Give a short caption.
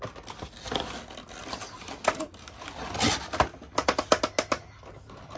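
Cardboard toy packaging being handled: scraping and rustling of the card with scattered small clicks and taps as twist ties and the clear plastic blister are worked free.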